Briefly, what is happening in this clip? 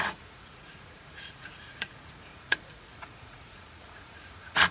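Handling noises as a rubber gasket is worked around the metal mechanism of a GEC telephone extension bell.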